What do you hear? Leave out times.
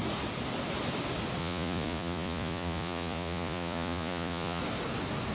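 Ocean surf breaking and washing in whitewater, a steady rushing noise with wind on the microphone.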